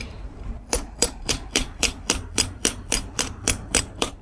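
Hammer striking the head of a 12 mm sleeve anchor bolt about fourteen times in quick, even blows, roughly four a second, starting about a second in. The bolt is being driven all the way into its drilled hole in the rock.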